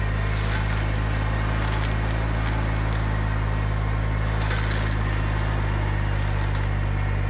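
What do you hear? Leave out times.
Baumalight rotary mower head on a Bobcat E35 mini excavator cutting through oak limbs: a steady machine drone with repeated bursts of wood cracking and splintering as the blades hit branches.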